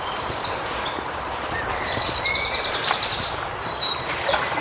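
A small songbird singing: a phrase of quick, high whistled notes with a fast trill in the middle. A single sharp click a little after three seconds.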